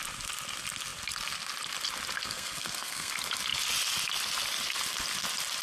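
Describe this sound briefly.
Battered fish fillets frying in hot oil in a frying pan over a campfire: a steady sizzle with scattered sharp pops.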